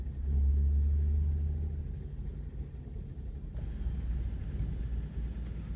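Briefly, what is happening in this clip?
1940 Chevrolet Master Deluxe's inline-six engine running with low road rumble, heard from inside the cabin while the car drives.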